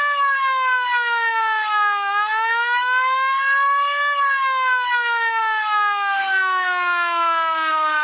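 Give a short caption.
Helin VS1 electric motor siren wailing.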